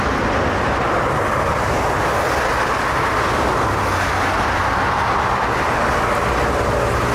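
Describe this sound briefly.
Twin-engine jet airliner landing in a crosswind: a loud, steady rush and rumble of jet engine and air noise through the approach, touchdown and rollout.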